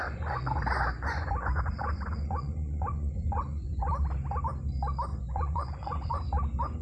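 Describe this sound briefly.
White-breasted waterhen calling.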